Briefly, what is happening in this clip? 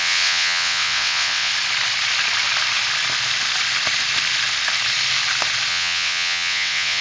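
Mullet frying in hot oil in a pan, giving a steady sizzle.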